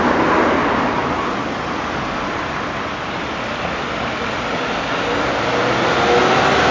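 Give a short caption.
Road traffic: a steady street rumble with four vehicles passing close by, each swelling and fading away.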